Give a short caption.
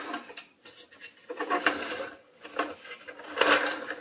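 Rapid, irregular scraping of a wire brush scrubbing rusty pressed-steel toy bodywork.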